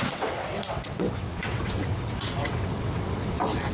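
A lull between AR-15 rifle shots: the last shot's report dies away right at the start, then only a few faint, sharp clicks are heard.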